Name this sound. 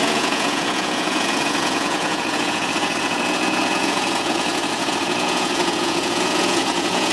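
engine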